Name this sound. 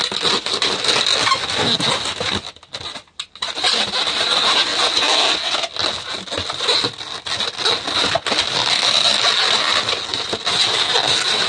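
balloon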